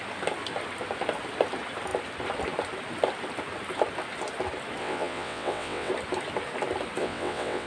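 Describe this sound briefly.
Cow being milked by hand: jets of milk squirting into a plastic bucket partly full of milk, in a steady, rapid run of short spurts.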